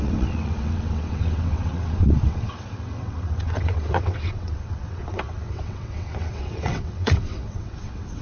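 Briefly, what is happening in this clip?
Ford F-550 truck idling, a steady low hum, under scattered clicks and rustles of gear being handled in the cab.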